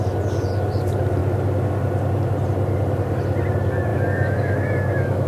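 Approaching coal train's GE diesel locomotive: a steady low rumble with a high, even whine. From about three and a half seconds in, coyotes yip and howl in short wavering calls.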